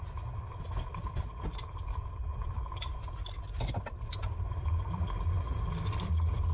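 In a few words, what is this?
power tool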